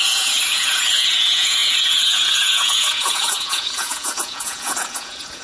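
Steam wand of a Profitec Pro 400 heat-exchanger espresso machine opened with a sudden loud hiss, steaming milk in a stainless jug. About halfway through the hiss drops and turns crackly and uneven.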